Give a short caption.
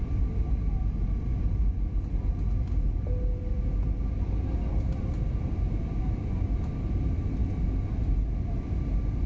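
Airbus A320 cabin noise during the descent: a loud, steady low rumble of the engines and rushing air, with a faint steady whine above it.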